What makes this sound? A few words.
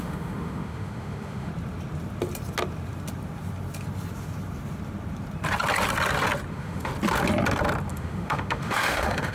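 liquid pouring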